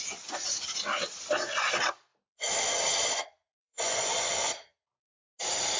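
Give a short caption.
Compressed-air blow gun blasting dust out of engine spark plug wells.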